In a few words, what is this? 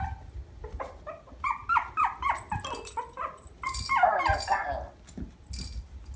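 puppy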